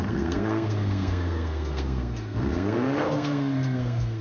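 BMW M135i's 2.0-litre turbocharged four-cylinder revved twice through a Cobra GPF-back aftermarket exhaust, each time the pitch climbing quickly and then falling back more slowly.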